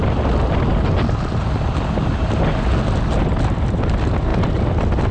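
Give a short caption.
Wind buffeting the microphone of a bicycle-mounted camera while the bike is moving at speed: a steady low rush, with scattered light clicks and knocks throughout.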